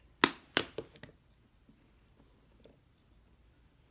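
Cinnamon spice jar handled over a glass mixing bowl: two sharp knocks about a third of a second apart, half a second in, then a few faint ticks and low room tone.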